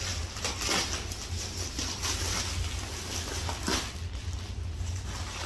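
Cotton-blend polo shirt fabric rustling as it is handled, with two brief louder swishes, about half a second in and about three and a half seconds in, over a low steady hum.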